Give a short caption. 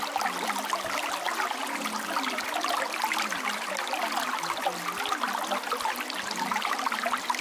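Steady recording of running water, a trickling, babbling stream, used as the masking track for subliminal affirmations that are not heard as speech.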